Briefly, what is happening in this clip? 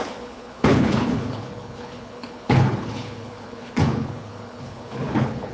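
Clunks and knocks of a tool case being set down and handled against a cabinet.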